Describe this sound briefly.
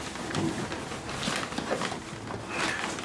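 Crumpled brown kraft packing paper crinkling and rustling, with cardboard scraping, as hands dig through a shipping box.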